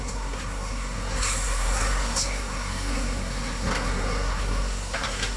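JCB 3DX backhoe loader's four-cylinder diesel engine running steadily while the backhoe arm lifts out of the trench and swings to the side, with a few short clicks and scrapes along the way.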